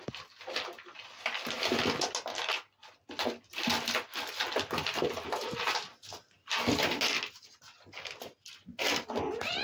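Savannah kittens wrestling and scuffling on a fleece cat bed, making rustling in irregular spells, with a short high-pitched kitten mew near the end.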